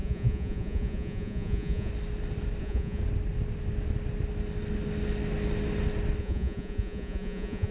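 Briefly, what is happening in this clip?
Ultralight aircraft engine and propeller droning at a steady pitch in flight, under heavy wind rumble on the microphone.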